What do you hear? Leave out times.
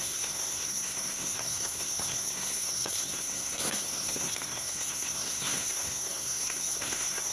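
Steady high-pitched drone of tropical forest insects, over scattered crackles and snaps of dry leaf litter and twigs as someone works on the forest floor.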